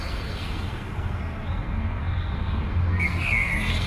Inside a private garden at 6 a clock in the morning. The sounds of morning bords and the sounds from the street traffic of the nearby A40 highway.
In einem Privatgarten um 6 Uhr morgens. Der Klang der morgendlichen Vogelstimmen und der Klang des Verkehrs der naheliegenden Autobahn A40.
Projekt - Stadtklang//: Hörorte - topographic field recordings and social ambiences